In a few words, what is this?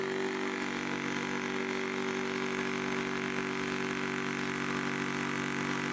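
air compressor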